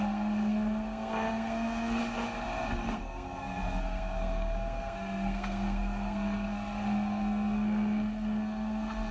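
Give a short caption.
BMW 318ti Compact's four-cylinder engine heard from inside the stripped race car's cabin, running hard at racing revs.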